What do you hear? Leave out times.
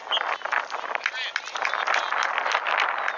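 Voices of players and spectators calling out across an outdoor youth soccer field.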